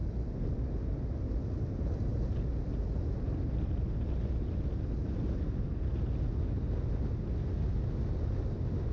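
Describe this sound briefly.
Mini Cooper S Roadster's turbocharged four-cylinder engine revving up as the car pulls away.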